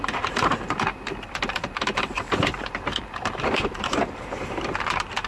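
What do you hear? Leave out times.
Irregular light plastic clicks and rattles as wiring-harness connectors are handled and clipped onto the back of a Mercedes-Benz GL450's A/C control unit.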